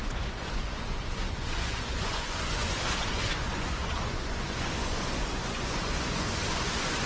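Sea waves washing and breaking in shallow water at a beach, a steady wash with no separate events, under the low rumble of wind buffeting the microphone.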